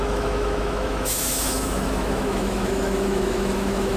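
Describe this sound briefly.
A large amphibious military truck's engine running as it drives slowly.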